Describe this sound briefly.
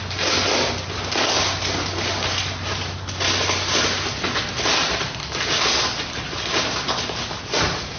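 Brown packing paper crinkling and rustling in irregular bursts as it is pulled off a wrapped carving.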